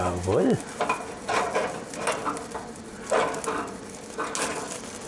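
Lamb kebabs sizzling and crackling over a red-hot infrared grill burner, with light clicks of the steel skewers as they are turned.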